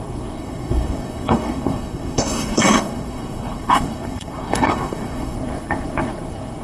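Scattered light clicks and taps of a metal scribing compass and a plastic shower splash guard being handled while a pencil line is traced along trim, with one brief louder scrape about two and a half seconds in.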